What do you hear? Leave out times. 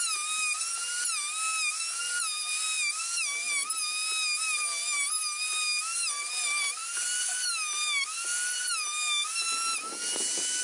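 Handheld router running at high speed as it surfaces a board in a sled. Its whine dips in pitch and recovers again and again as the bit bites into the wood.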